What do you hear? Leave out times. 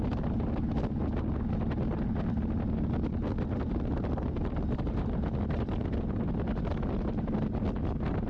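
Motorcycle riding at cruising speed: wind buffeting hard on the microphone over the steady drone of the engine.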